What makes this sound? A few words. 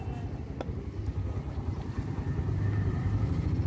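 engine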